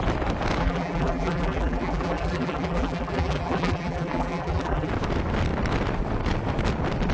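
Wind buffeting the microphone at the open door of a moving train, over the train's steady running noise with frequent clicks and knocks.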